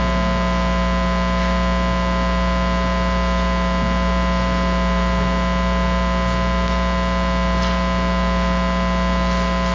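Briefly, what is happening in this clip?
Steady electrical mains hum on the sound feed, a set of unchanging tones with only a few faint, brief disturbances.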